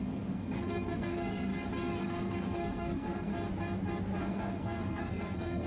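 Inside a moving bus: the engine runs with a steady pitched drone over a constant low road rumble. The drone drops out briefly and comes back under a second in.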